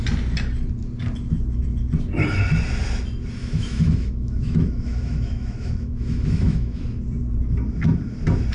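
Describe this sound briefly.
Metal clinks, taps and scraping from a chrome Moen shower valve trim plate being worked by hand against tile.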